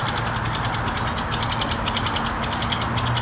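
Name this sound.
outdoor ambience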